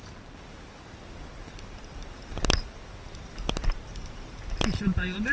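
Steady wind and water noise, with a few sharp knocks from about two seconds in and a short voice-like sound near the end.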